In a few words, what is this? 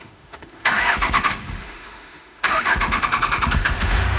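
diesel engine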